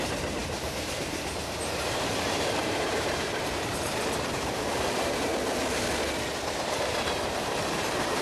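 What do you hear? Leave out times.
Canadian National freight train passing close by, its cars' wheels running over the rails in a continuous loud rush.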